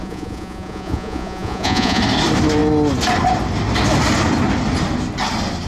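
Excavator diesel engine running hard under load, with surges of clanking and scraping from its steel tracks on a trailer deck, three times, and a short metallic squeal about two and a half seconds in.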